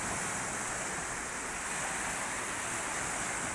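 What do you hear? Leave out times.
Sea surf washing onto the beach in a steady rush.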